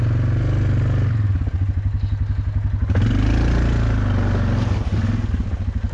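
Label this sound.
vehicle engine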